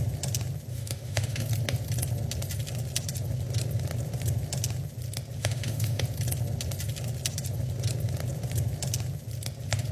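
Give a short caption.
Wood fire burning in a fireplace, crackling with frequent sharp pops over a steady low rumble.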